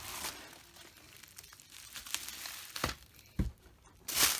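Bubble wrap crinkling and rustling as a bubble-wrapped box is pulled out of a cardboard mailer and handled, with a sharp knock about three seconds in, a dull thud just after, and a loud crinkle near the end.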